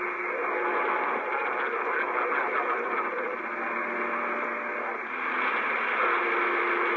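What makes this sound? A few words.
CB radio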